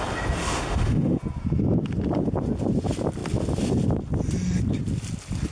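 Dry palmetto fronds and brush rustling and crackling in irregular bursts, starting about a second in, as someone pushes into the thicket.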